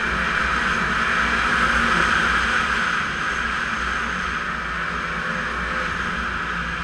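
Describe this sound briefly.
Snowmobile engine running under way, its pitch rising and falling several times with the throttle, over a steady rushing noise.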